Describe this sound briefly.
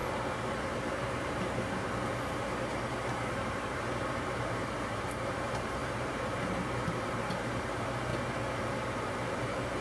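Steady hum and rush of air from a running fan, with a few faint light clicks.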